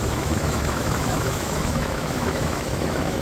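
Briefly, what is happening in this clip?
Small fishing boat's engine running steadily at cruising speed, a constant drone mixed with rushing wind and water noise.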